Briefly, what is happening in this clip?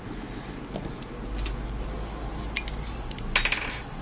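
Small hard plastic clicks and clatter as an old BlackBerry phone is taken apart by hand: the battery lifted out and set down and the SIM card slid out.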